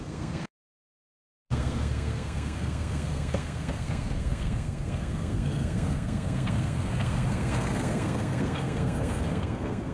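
Harz narrow-gauge 2-10-2 tank steam locomotive running past slowly, with a heavy low rumble and scattered light clicks from its wheels on the rails. The sound cuts out completely for about a second near the start.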